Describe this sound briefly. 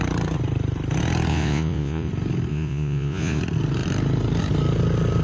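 Small single-cylinder four-stroke pit bike engines running under way on a ride, the nearest a Yamaha TTR110 carrying the microphone, with rushing wind noise.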